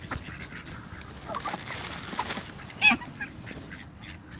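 A flock of domestic geese and mallard ducks calling as they feed, with a few short honks and quacks and one loud call about three seconds in.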